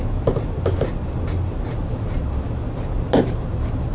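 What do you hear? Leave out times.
Dressmaking scissors cutting through adire fabric: a run of irregular snips, a few of them louder and sharper than the rest.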